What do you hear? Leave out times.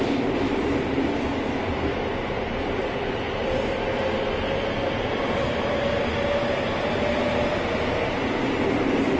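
Seibu 6000 series 50-series aluminium-bodied train with unrenewed Hitachi GTO-VVVF traction, heard from inside the car while running: a steady rumble with a low, even hum and no marked rise or fall in pitch.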